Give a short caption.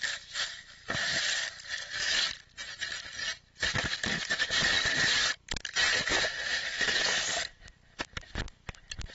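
A rottweiler chewing and mouthing a video camera.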